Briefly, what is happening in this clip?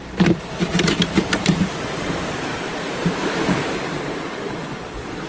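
Knife cutting a lemon on a plastic tray.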